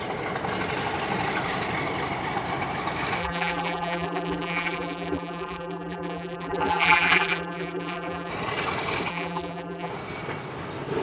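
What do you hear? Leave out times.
Freight train moving slowly on the rails, with a thin steady high squeal from the wheels over a rolling rumble.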